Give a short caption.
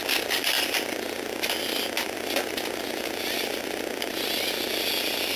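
Small electric motor whirring through plastic Lego Technic gears as the model's four-wheel steering works.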